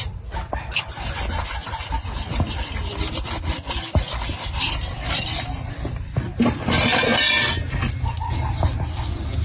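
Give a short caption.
Steel bowls and pots being scrubbed by hand, with irregular scraping and rubbing and light metal clinks.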